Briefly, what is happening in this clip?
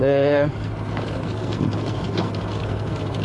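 Heavy rain pattering on the car's roof and windshield over steady engine and road noise, heard from inside the cabin, with scattered sharper drop ticks.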